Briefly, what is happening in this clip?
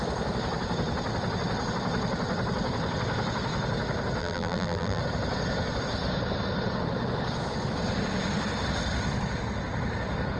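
CH-47 Chinook tandem-rotor helicopter running on the ground with its engines at full throttle and rotors turning, a steady loud rush of rotor noise with a high turbine whine on top.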